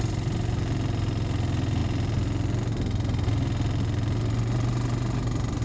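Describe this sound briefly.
Quad bike (ATV) engine running steadily while it is ridden along a rough track, heard close up from the bike itself.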